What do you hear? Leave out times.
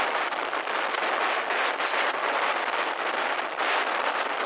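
Wind buffeting the microphone of a helmet-mounted camera on a moving motorcycle.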